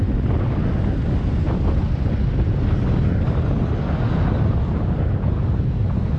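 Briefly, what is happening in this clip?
Wind buffeting the microphone of a moving motorcycle, a steady low rumble. The Yamaha XT250 Serow's single-cylinder engine and tyre noise run underneath.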